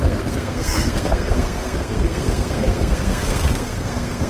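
Gusty wind buffeting the microphone, a rough low rumble that rises and falls.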